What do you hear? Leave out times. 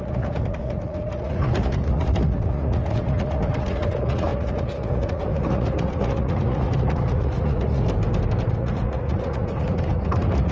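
Electric golf cart driving over rough farm ground.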